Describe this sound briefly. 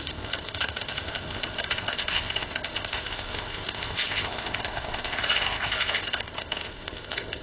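Riding a city-share bicycle: a steady rumble of wind and riding noise on the handheld phone's microphone, with short sharp rattles from the bike several times.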